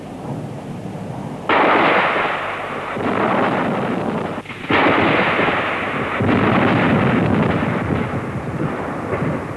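Thunder from a storm soundtrack: two sudden claps about three seconds apart, each rolling on for several seconds, over a steady low storm rumble.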